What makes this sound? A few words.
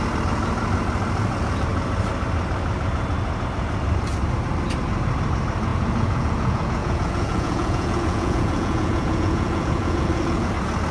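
excavator engine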